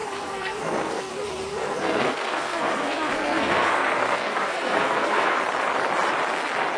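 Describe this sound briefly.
Small outboard motor buzzing steadily at cruising speed.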